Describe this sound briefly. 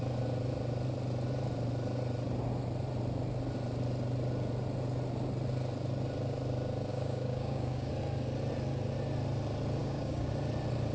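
ATV engine running steadily while riding along a dirt trail: a constant low drone with no clear revving or shifting.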